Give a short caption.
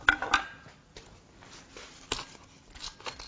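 Hand tools and loose metal engine parts clinking and knocking as a 2GR-FE V6's rear cylinder head is dismantled by hand.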